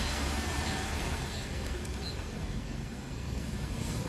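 Steady low hum inside a Daihatsu Sirion's cabin, with faint short high beeps about every 0.7 seconds that stop a little over two seconds in.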